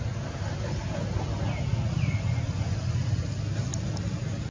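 Steady low background rumble, like traffic or wind, with two faint short falling squeaks about two seconds in. The sound cuts out briefly near the end.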